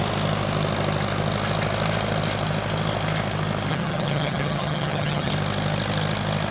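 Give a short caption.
Small vintage tractor engine running steadily under load while pulling a mounted plough.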